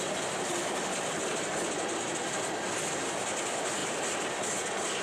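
Empty coal hopper cars of a freight train rolling past: a steady rumble and rattle of steel wheels on the rails, with the clickety-clack of wheels over rail joints.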